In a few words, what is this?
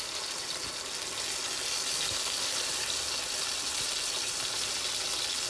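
frying food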